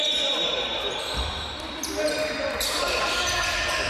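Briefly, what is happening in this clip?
Basketball dribbling and bouncing on a hardwood sports-hall floor amid players' shouts.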